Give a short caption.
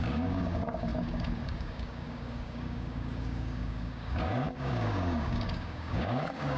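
Bentley Bentayga's 6-litre twin-turbo twelve-cylinder engine being revved again and again, heard at the exhaust tips.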